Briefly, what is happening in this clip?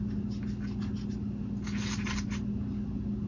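Fine paintbrush stroking paint onto a small hand-held piece: faint, short, scratchy strokes scattered through.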